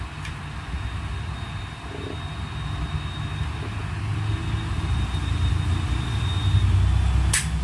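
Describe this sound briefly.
A steady low rumble.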